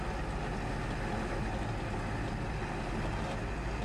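Truck engine running and tyre and wind noise heard from inside the cab while driving: a steady low drone under an even hiss.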